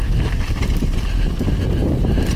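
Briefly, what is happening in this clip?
UMF Freddy One mountain bike riding down a loose gravel trail: tyres crunching over the ground and the bike rattling over bumps, with heavy wind buffeting on a helmet-mounted GoPro microphone.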